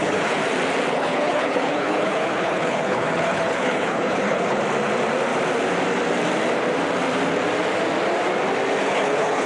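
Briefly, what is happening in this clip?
Several demolition derby cars' engines revving at once, their pitches overlapping and sliding up and down without a break.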